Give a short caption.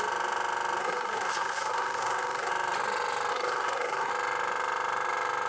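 Keiser KT17999 crack-injection pump running steadily while forcing injection chemical through its hose into a packer in a concrete floor crack.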